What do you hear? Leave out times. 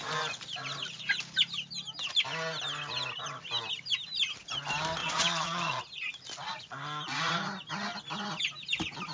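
A flock of young native × Rhode Island Red cross chicks peeping continuously with many short high calls, mixed with lower clucking.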